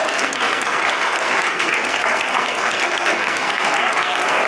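A small group of people applauding steadily, with a few voices cheering over the clapping.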